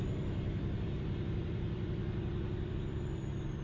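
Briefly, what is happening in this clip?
Semi-truck's diesel engine running steadily under load, heard inside the cab while hauling a heavy dozer on the trailer.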